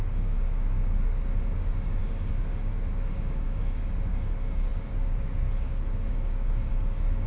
XinShou Park, Taipei City - in the Park
Environmental sounds, Traffic Sound, Birds
Zhongshan District, Taipei City, Taiwan, April 2014